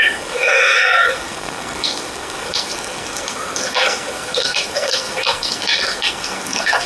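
Resin and paint dripping off the edge of a tilted poured board onto plastic sheeting: faint scattered ticks and pats, sparse at first and more frequent from about three and a half seconds in. It opens with two short high-pitched tones about a second apart.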